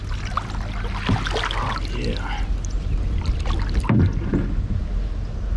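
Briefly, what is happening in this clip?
A hooked redfish splashing beside a kayak and being lifted out of the water in a landing net.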